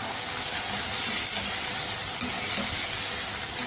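Chicken pieces sizzling in hot oil in a wok while a spatula stirs them through, with small scrapes and clicks over a steady frying hiss.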